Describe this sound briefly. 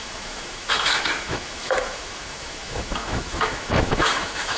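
Soft handling noises of coffee-soaked petit beurre biscuits being laid and pressed into a loaf tin.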